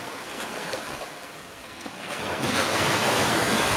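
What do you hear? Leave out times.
Small waves breaking and washing up a sandy beach.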